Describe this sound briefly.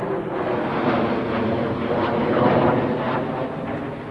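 Fighter jet engines: first the whine of an F-16 on its take-off run, falling in pitch as it moves away.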